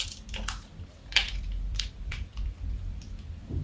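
A plastic piping bag full of slime squeezed by hand: faint crinkles and a few small clicks, the sharpest about one and a half seconds in.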